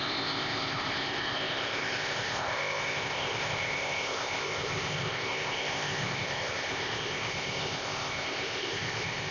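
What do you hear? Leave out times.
8500 lb electric winch on a lawn-tractor wrecker boom reeling in its cable under load as it pulls an ATV, its motor running steadily along with the Craftsman lawn tractor's small engine.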